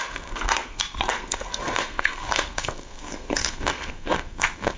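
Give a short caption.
Close-up crunching and chewing of crispy fried insect pupae, a dense run of sharp, irregular crunches and mouth clicks.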